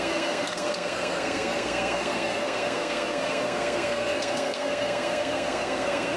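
Ultra Coat 1020 spot UV coater running steadily as printed sheets feed through, a constant machine drone with a steady whine and a few light clicks.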